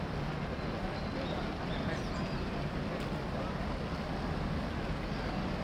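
Steady outdoor city background noise: an even low rumble with no distinct events, and a few faint, short, high chirps.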